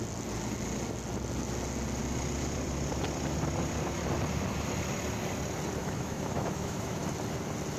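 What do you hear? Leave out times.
Bajaj Pulsar 220's single-cylinder four-stroke engine running steadily under way, with wind and road rush on the bike-mounted camera's microphone.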